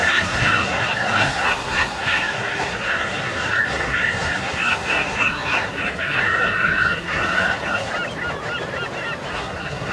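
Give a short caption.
A large flock of flamingos calling, many short overlapping calls forming a continuous chorus.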